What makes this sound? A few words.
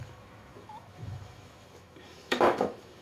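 kitchen utensils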